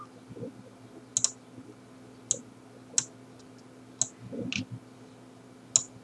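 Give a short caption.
Computer mouse clicking.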